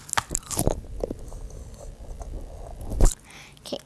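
A box of oil pastels being opened and handled: a few small clicks and crunchy rustling, then one sharp click a little after three seconds in.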